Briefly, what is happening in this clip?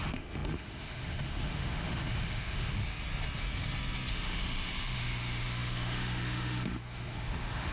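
Hyosung race motorcycle's V-twin engine at full throttle on track, its note rising as it revs through each gear and breaking briefly at several gear changes, with wind rushing over a chest-mounted camera.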